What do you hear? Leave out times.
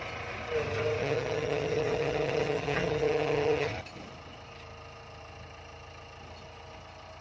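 JCB backhoe loader's diesel engine running just after being started.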